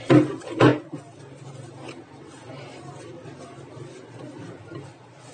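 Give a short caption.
Hands kneading a ball of ube dough in a glass bowl.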